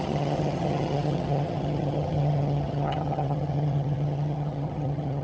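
Plastic cabin-air-filter cover being handled and pressed back into the cowl, with a brief clatter about three seconds in, over a steady low hum.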